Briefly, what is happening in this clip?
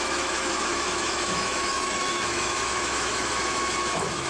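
Yale propane forklift's engine running steadily.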